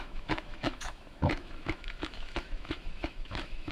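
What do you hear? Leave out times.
Close-miked biting and chewing of jelly sweets, a dense run of small wet clicks.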